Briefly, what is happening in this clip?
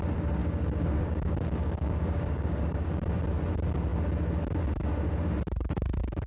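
City bus driving at a steady speed, heard from inside the passenger cabin: a continuous low engine hum with a faint steady whine over tyre and road noise.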